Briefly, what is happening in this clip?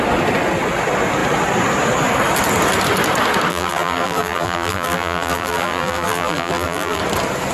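Gauge 1 live-steam model of a New South Wales 38 class locomotive running past on the track, with a steady hiss of steam that grows louder as it approaches.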